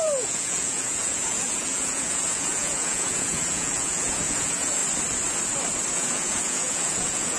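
Waterfall pouring close by: a steady, loud rush of falling water splashing onto rocks and into the pool. A person gives a short exclamation right at the start, its pitch rising then falling.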